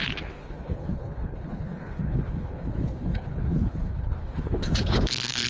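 Wind buffeting an outdoor microphone, an irregular low rumble. About five and a half seconds in, a steady electrical-sounding hum comes in.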